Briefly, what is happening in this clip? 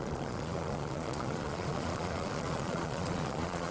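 Steady seaside ambience: an even wash of water and light wind, with a faint steady low hum underneath.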